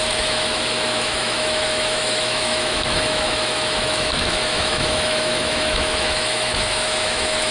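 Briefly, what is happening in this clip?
Shark Navigator upright vacuum running steadily with a constant motor whine as it works over a shaggy rug, with scattered sharp clicks and crackles of debris being sucked up.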